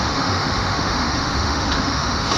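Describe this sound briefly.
Steady room noise with no clear source.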